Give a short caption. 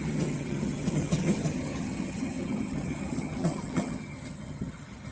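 Metlink passenger train carriages rolling past, wheels clacking over the rail joints above a steady rumble.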